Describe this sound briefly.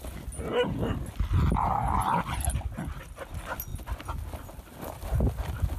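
Dogs playing together.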